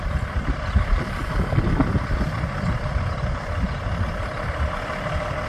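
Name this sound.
truck engine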